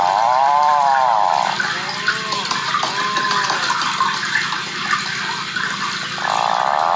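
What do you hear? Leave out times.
Tufted puffins calling.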